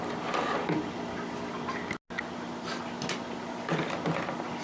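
Light, irregular clicks and small knocks of plastic 4WD axle actuators and wire terminals being handled on a wooden workbench, as test leads are moved from one actuator to the other. The sound drops out for a split second about two seconds in.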